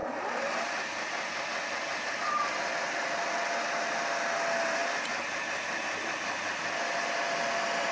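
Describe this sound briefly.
A few clicks and handling knocks.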